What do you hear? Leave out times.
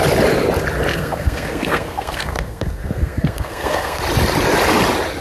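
Small waves washing onto a sandy shore in slow swells, with a few sharp clicks.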